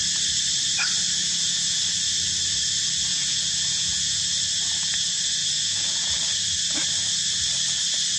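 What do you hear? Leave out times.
Steady high-pitched droning of insects in the forest, a continuous chorus of several shrill tones that never changes.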